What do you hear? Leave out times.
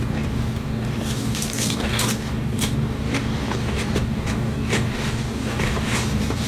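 Biting into and chewing an In-N-Out 3x3 burger wrapped in lettuce (protein style).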